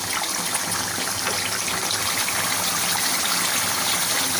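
Chicken pieces in green masala sizzling and crackling steadily in oil in a non-stick wok as they are fried down: the water has cooked off and the oil is separating.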